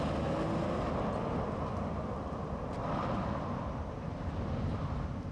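A car driving away, its engine and tyre noise fading gradually with distance; the sound cuts off suddenly about five seconds in.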